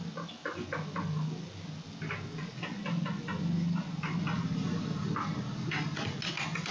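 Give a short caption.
Computer keyboard and mouse clicks: scattered single clicks.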